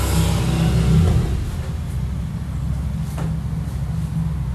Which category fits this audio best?
Soundscapes > Indoors